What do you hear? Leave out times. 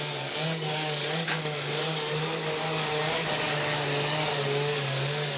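Diesel engine of a 3.5-tonne sport-class pulling tractor running flat out under full load as it drags the brake sled.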